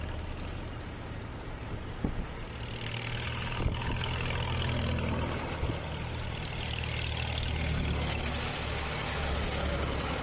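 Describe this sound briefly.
Vintage farm tractor engines running as a line of tractors drives past one after another, a low, steady engine note that swells and fades as each tractor comes by.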